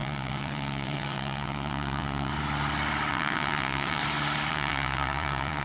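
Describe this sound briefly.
Single-engine light aircraft's piston engine and propeller running at a steady pitch, getting steadily louder.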